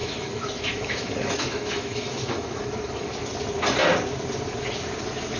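Gas-fired tandoor burning with a steady hiss, with faint crackles from the paneer tikka cooking inside. One sharp knock about three and a half seconds in.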